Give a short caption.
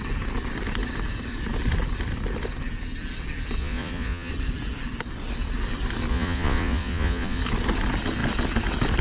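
Mountain bike riding over rough, rocky trail: the tyres on rock and the bike rattling, with a steady rush of wind noise and small knocks throughout.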